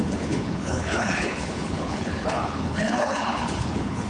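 A person talking faintly in short phrases over a low, steady rumble.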